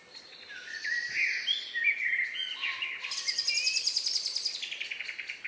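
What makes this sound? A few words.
songbird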